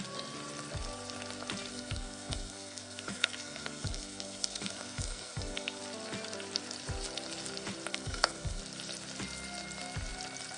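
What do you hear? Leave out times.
Fennel seeds and dried red chillies sizzling in hot oil in a nonstick frying pan, stirred with a wooden spatula, with many small crackles and pops throughout.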